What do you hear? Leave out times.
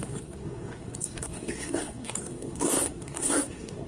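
Close-miked eating of Maggi instant noodles.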